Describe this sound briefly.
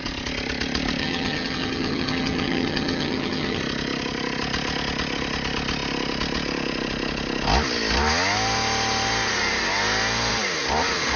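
Stihl two-stroke chainsaw running hard as it cuts to enlarge the radio opening in a pickup's plastic dashboard.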